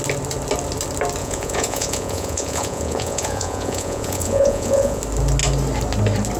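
Egg frying in hot oil in a nonstick pan: a steady sizzle with frequent sharp pops and crackles, while a wooden spatula is worked through the oil around the egg.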